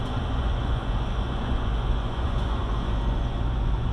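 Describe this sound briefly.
Steady hum and whir of a fan running without a break.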